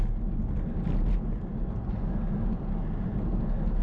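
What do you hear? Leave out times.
Wind buffeting the microphone of a camera riding along on a bicycle: a steady low rumble with frequent crackles.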